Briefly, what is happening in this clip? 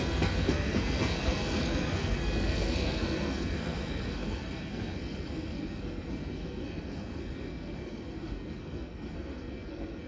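Freight train of covered hopper cars rolling past close by, steel wheels running over the rails.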